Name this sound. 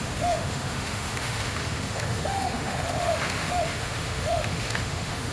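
dove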